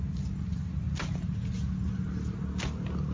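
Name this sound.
hoe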